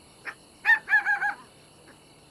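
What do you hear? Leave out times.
A chicken calling over a steady high drone of insects.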